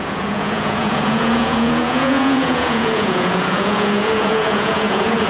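Second-generation Dodge Ram's Cummins diesel engine at full throttle on a truck pull. A high turbo whistle climbs steeply over the first two seconds and then holds over a steady engine drone, whose pitch dips briefly about three seconds in.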